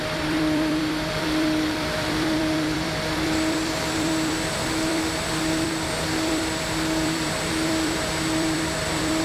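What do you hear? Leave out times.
Electric motors and propellers of a twin-motor FPV model plane running steadily in flight: a held hum whose pitch pulses regularly, over a steady hiss, with a faint high whine.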